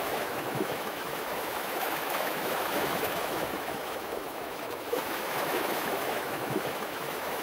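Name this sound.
water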